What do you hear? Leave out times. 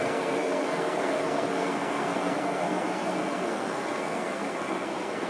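Electric commuter trains at a station platform: a steady rumble with faint tones that slowly rise and fall.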